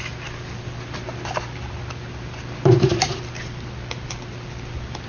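Scissors trimming a small white paper circle, with faint paper handling and snipping and one sharper clack about three seconds in, over a faint steady hum.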